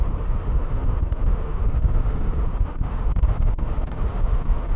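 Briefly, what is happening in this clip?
Wind buffeting the microphone of a moving motorcycle, over a steady low rumble of engine and road noise.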